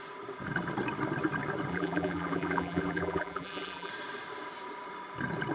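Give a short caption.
Scuba diver breathing through a regulator underwater: a brief hiss on each inhale.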